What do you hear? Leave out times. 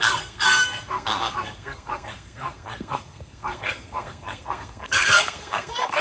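Flock of flamingos honking, goose-like calls repeated over and over and overlapping, in clusters.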